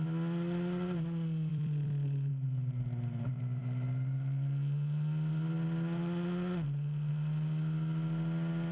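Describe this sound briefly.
A 125cc supermoto pit bike's single-cylinder four-stroke engine, recorded onboard at speed. The pitch climbs as it accelerates and falls as it backs off for corners, with quick drops at the gear changes.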